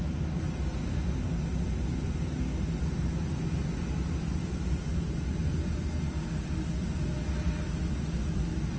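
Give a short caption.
Airbus A380-800 jet engines running steadily at taxi idle, a deep rumble with a steady whine over it.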